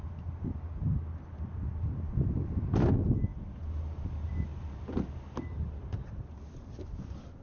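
Car door handling on a 2009 Toyota RAV4: a loud door thump about three seconds in, then lighter latch and handle clicks about five seconds in, with shuffling and handling noise between, over a low steady hum.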